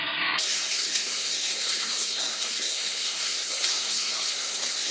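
Red liquid swirling down a whirlpool vortex: a steady rushing, gushing water sound that turns brighter about half a second in.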